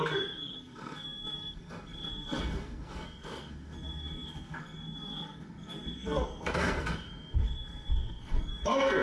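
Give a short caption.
Smoke alarm sounding: loud, high-pitched beeping in bursts, set off by smoke from paper burned under it with a lighter.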